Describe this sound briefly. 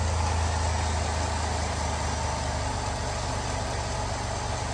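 2006 Dodge Caravan's 3.3-litre V6 idling steadily.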